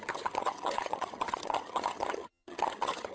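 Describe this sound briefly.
Horse hooves running fast: a dense, rapid patter of hoofbeats.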